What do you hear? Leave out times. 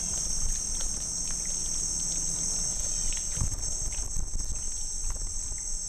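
A steady insect chorus: a high, continuous chirring drone.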